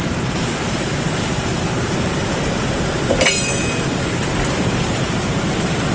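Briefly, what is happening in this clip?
Passenger train coaches creeping slowly past at close range.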